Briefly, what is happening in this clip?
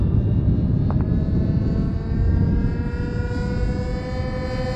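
Twin-engine light propeller aircraft flying by, its engines and propellers making a steady pitched drone over a low rumble. The drone grows louder.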